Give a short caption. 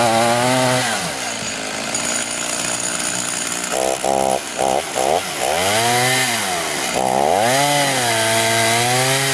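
Large two-stroke chainsaw with a 28-inch bar cutting through a dead tamarack trunk at full throttle, its pitch wavering as the chain loads and frees in the wood.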